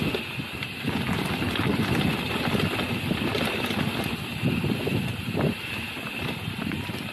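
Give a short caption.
Mountain bike riding along a rough dirt trail.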